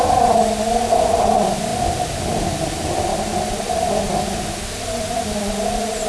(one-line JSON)
{"title": "Danube Canal Vienna - Riverharp Recording", "date": "2012-09-28 18:16:00", "description": "Approx. 7m of 0.5mm nylon line with 500g metal weight suspended in current from pole. Schaller Oyster piezo pick up as contact mic on small wooden plate connected to string. Recorded with Zoom H1. mono.", "latitude": "48.25", "longitude": "16.37", "altitude": "162", "timezone": "Europe/Vienna"}